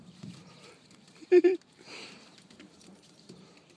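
A dog's claws scraping and clicking on icy snow as it scrambles about, with a person's short laugh about one and a half seconds in, the loudest sound.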